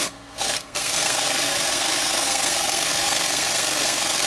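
Air-powered pneumatic hammer, fed by an air hose, hammering rapidly into the ground: two short bursts in the first second, then running steadily.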